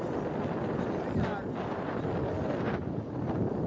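Rough wind noise buffeting a phone's microphone, mixed with indistinct voices of people calling out at the roadside.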